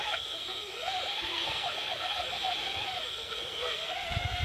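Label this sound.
RC truck motor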